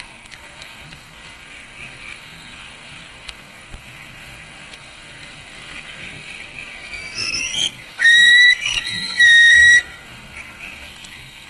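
Juvenile bald eagle calling: a run of rising whistled notes, then two loud, high, whistled squeals about a second apart, each about half a second long. Calls like these from an eaglet while food is on the nest are typical of food begging.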